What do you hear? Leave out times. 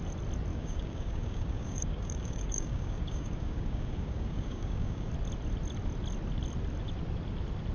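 Small stream of water trickling and splashing over stones into a rock-lined pool, a steady even sound. A thin high whine rises and fades through it, with faint light ticks.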